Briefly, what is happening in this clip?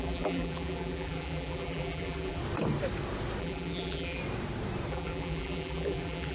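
Scattered metal clicks and knocks from handling a riding mower's steering spindle and greasing it with a hand grease gun.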